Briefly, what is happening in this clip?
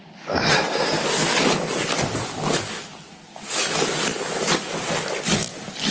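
Rustling of waterproof rain clothing and footsteps on the forest floor as a person moves close to the microphone, in two stretches.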